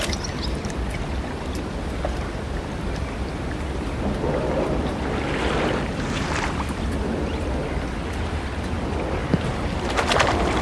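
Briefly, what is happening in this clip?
Water swishing and splashing as a single rowing scull is rowed past, with oar blades dipping.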